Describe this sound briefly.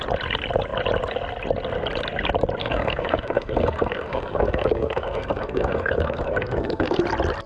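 Water heard underwater through a camera's housing: a dense, muffled sloshing and bubbling with many small clicks and crackles.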